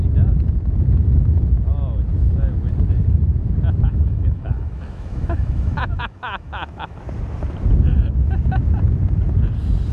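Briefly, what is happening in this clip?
Wind buffeting the microphone.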